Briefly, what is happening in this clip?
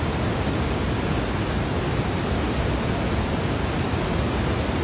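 Steady rushing of a river in flood: a muddy torrent, swollen by torrential rain, pouring over boulders and across a track.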